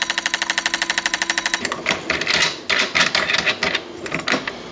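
Porsche 911 3.2 fuel injectors clicking rapidly and evenly as the injector tester pulses them in a flow test, about a dozen clicks a second, stopping suddenly about two seconds in. Irregular clicks and knocks of the injector connectors and clips being handled follow.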